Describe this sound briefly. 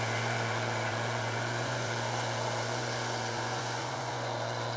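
Outboard motorboat engine running steadily at speed, a constant low hum over the rush of water.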